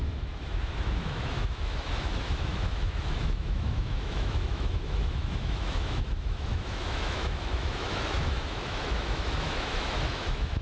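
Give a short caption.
Surf breaking and washing up a sand beach, with strong wind buffeting the microphone in a heavy low rumble.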